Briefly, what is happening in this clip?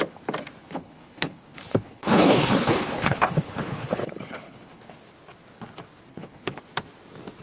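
Plastic under-dash trim panel and its push-pin retainer being handled and fitted by hand: irregular plastic clicks and knocks.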